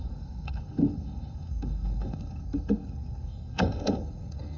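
Snips cutting through a copper refrigerant line beside a heat-pump reversing valve: several sharp clicks and cracks as the jaws bite and the tube gives, the loudest a little before the end.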